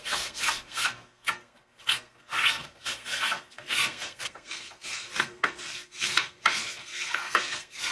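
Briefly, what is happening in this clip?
Small hand-held blade tool scraping and shaving a hardwood piece in quick, repeated short strokes, with a few brief pauses between runs.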